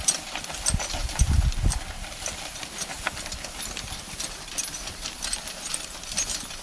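A harnessed horse walking on grass: soft hoof falls with clicks and rattles of harness. A few louder low thumps come about a second in.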